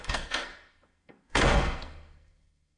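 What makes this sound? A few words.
thuds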